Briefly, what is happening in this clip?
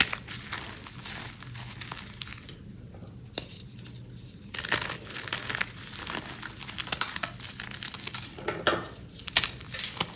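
Hands crushing and crumbling gym chalk, dry chunks and powder breaking up in the fingers: irregular crunches and crumbles. A steady low hum runs underneath.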